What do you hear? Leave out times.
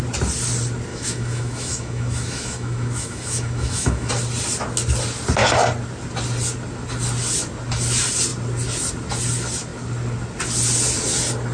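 An angled paintbrush brushing paint onto a wall in repeated soft swishing strokes, over a steady low hum.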